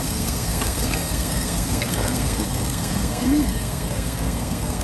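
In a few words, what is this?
sizzling food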